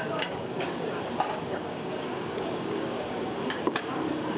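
Restaurant noise: a few sharp clinks of utensils against dishes over a steady background hum of kitchen and room noise.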